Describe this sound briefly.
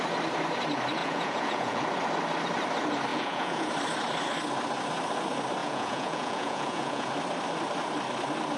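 Steady loud rush of strong storm wind and rain.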